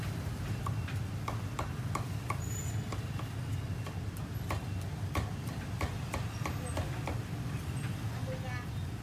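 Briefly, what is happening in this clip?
A cleaver chopping crackling-skinned roast pork on a round wooden chopping block.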